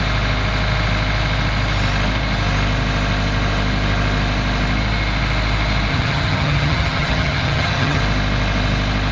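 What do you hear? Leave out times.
Engine of the machine carrying a Case D100XR backhoe attachment running steadily and loud.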